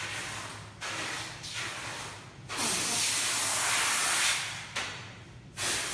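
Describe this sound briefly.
Plastic film rustling and crinkling in bursts as gloved hands smooth and pull it over resin-wet fiberglass strips on a snowboard mold: a few short bursts.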